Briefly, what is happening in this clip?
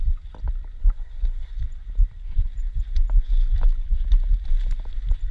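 Mountain bike descending a rough dirt trail: a heavy low rumble under constant irregular rattling and knocking of the bike's parts over roots and stones.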